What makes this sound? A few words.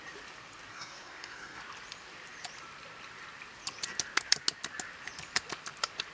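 hands kneading meat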